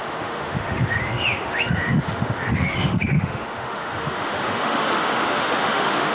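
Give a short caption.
Woodland ambience with small birds chirping briefly a few times.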